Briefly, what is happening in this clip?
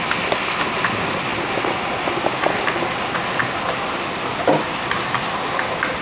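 N-scale model train with an Ae 6/6 locomotive running along the track: a steady rolling rush with scattered light, irregular clicks from the wheels on the rails.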